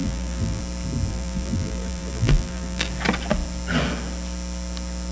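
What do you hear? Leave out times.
Low, steady electrical mains hum.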